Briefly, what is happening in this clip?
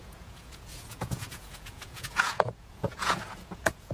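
A run of knocks and clicks with a few short hisses as a dip-style electric crepe maker is lifted, dipped into a dish of batter and set back down.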